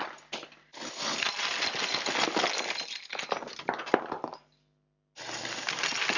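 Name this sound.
plastic bricks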